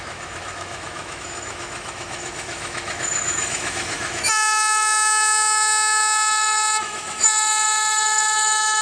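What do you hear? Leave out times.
Indian Railways WDM-3A diesel locomotive's ALCO 251 V16 engine working hard, notched up and accelerating, growing louder as it approaches.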